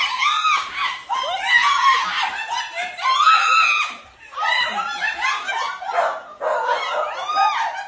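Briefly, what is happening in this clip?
Women screaming and squealing with joy, mixed with laughter: high-pitched, near-continuous excited cries on a surprise reunion with a friend.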